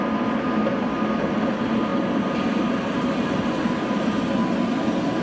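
Tatra tram passing close by on street track: a steady running noise of steel wheels on rails, with several steady hums in it.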